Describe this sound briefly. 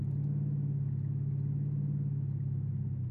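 Car engine pulling under acceleration.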